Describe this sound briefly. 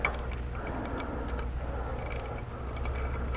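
Ratchet wrench clicking as a 9/16 socket tightens the steel drive studs of a container connector: a run of small, irregular pawl clicks.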